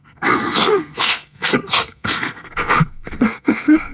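A boy sobbing: a run of loud, breathy gasping cries, about two a second.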